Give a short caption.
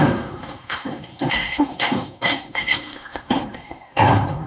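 A spoon knocking and scraping against a cooking pot and dish as fried vermicelli is added to boiled milk.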